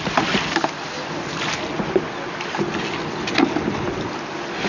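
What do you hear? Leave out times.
River water lapping and trickling at the bank, with scattered sharp clicks and taps throughout.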